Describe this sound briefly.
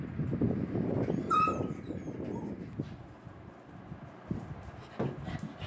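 A group of German Shepherd dogs jostling and scuffling close by.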